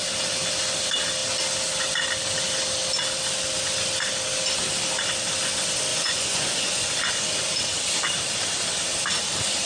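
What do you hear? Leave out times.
Beer bottling line running.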